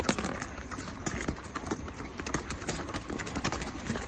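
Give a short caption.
Footsteps on asphalt.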